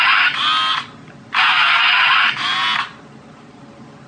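Steering motor of a Chicco Drift RC toy car whirring through its worm gear to swing the whole drive-motor unit round. It runs twice, each time a loud whir of about a second followed by a shorter, quieter one, then stops about three seconds in.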